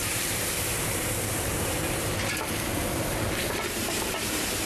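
White wine sizzling in a hot sauté pan of chicken and vegetables as it deglazes the pan, a steady loud hiss. A few light clicks of a utensil or pan come about halfway through.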